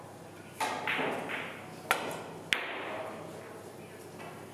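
Pool shot: the cue tip clicks against the cue ball about two seconds in, and the cue ball clacks into the object ball a moment later, with a third sharp knock of the balls near the end.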